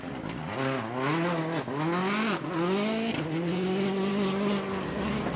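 Rally car engine revving hard as it accelerates out of a muddy gravel corner. Its pitch climbs and drops sharply with quick gear changes about one and a half and two and a half seconds in, then holds steady as the car pulls away.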